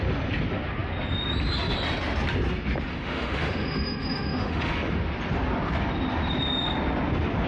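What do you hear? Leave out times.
A train passing close by on the railway track: a steady rumble of wheels on rail, with many sharp clicks and a few short, high wheel squeals.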